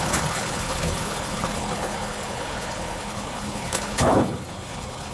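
Four-cylinder car engine idling steadily, slowly growing fainter, with a loud slam about four seconds in as the bonnet is shut.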